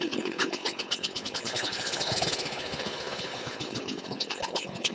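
Two-stroke chainsaw engine idling off the throttle, with a fast, even pulsing beat.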